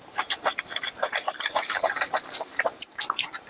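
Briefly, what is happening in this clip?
Close-miked eating sounds: noodles slurped and chewed, a drink sipped through a straw, and bites into crispy sauced Korean fried chicken, with irregular wet chewing and crunching.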